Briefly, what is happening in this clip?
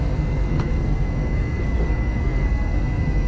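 Steady cabin noise inside an Airbus A321 on its approach.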